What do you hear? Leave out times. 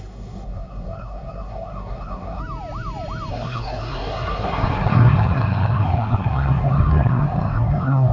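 Police car siren yelping.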